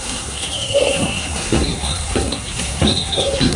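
Small birds chirping, with one short rapid trill about half a second in, over a steady low background and a few soft thuds.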